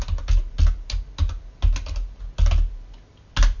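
Typing on a computer keyboard: an uneven run of quick keystrokes, with one louder keystroke near the end.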